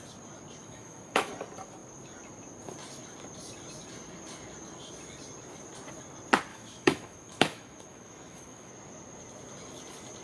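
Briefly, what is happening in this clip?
Irregular sharp knocks and cracks of wood, often in quick clusters of two or three, as a wooden pallet is broken apart by hand. Crickets chirp steadily behind them.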